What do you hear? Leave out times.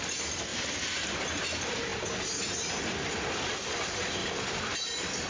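GE ES40DC diesel locomotive sounding its horn in two long blasts, over the low rumble of its engine.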